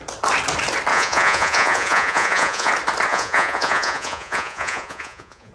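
Audience applauding: many people clapping together, which starts just after the thanks ends and dies away near the end.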